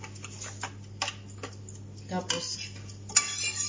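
Metal spoon tapping and scraping on an aluminium foil tray as ground meat is spread for a lasagna layer, a handful of light clicks. Near the end a longer scrape and clatter comes as a spoon goes into a glass dish of tomato sauce. A steady low hum runs underneath.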